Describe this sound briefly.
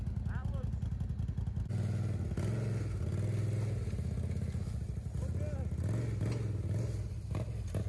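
ATV engines idling and running at low speed, a steady low drone, with people talking over it.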